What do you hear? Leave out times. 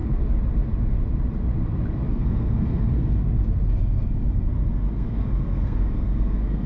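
A car driving steadily on the road: an even, low rumble of engine and tyres that stays level throughout.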